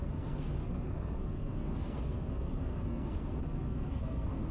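Steady low background rumble with no distinct events, and a couple of faint, high, short chirps about a second in and again past three seconds.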